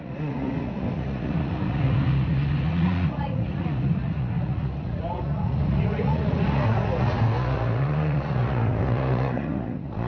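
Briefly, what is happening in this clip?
A pack of dirt bikes racing on a dirt track, their engines revving up and easing off again and again as riders go through the turns. The sound swells as bikes pass close by and sinks as they move away around the track.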